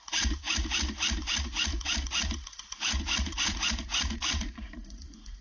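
An electric airsoft rifle firing two rapid strings of shots, about five or six a second, each lasting a second or two, with a short pause between them; its gearbox motor hums under the shots.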